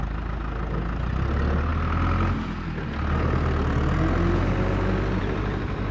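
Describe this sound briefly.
Dubbed-in tractor engine sound: a loud, low engine rumble running.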